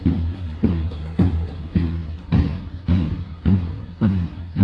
cologne, alteburger wall, kurdische hochzeit
kurdische hochzeitsfeier mittags auf der strasse, trommler und schalmaispieler
soundmap nrw: social ambiences/ listen to the people - in & outdoor nearfield recordings